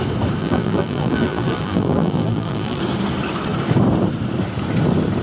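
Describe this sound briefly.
Diesel-hauled commuter train on the move, a steady rumble of engine and running gear.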